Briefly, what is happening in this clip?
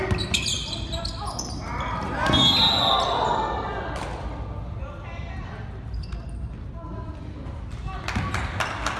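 Basketball game in a large gym: voices shouting and calling out over a basketball bouncing on the hardwood court, all echoing in the hall.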